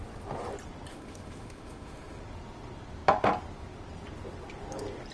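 A wooden spoon stirring a thick, milky roux sauce in a skillet as milk is slowly worked in, with faint wet stirring and dripping sounds. A sharp knock about three seconds in.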